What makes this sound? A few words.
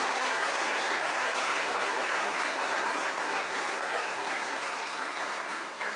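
applause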